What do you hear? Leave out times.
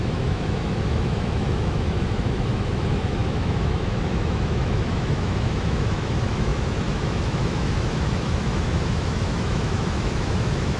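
Waterfall water pouring in a loud, steady rush with no letup.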